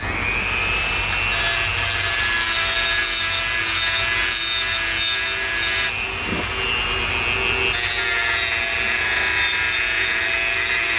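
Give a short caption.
Dremel rotary tool with a carbide bit running at high speed, a high-pitched whine with a grinding rasp as the cutter works the metal rim of an anvil's hardy hole.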